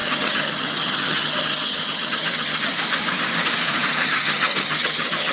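Steam traction engines on the move: a steady hiss of steam with rapid, closely spaced exhaust beats.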